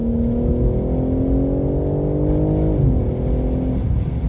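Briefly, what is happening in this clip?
A 2023 BMW M3 Competition's twin-turbo inline-six accelerating hard on track.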